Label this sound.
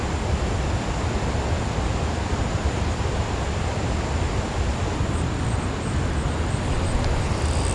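ambient noise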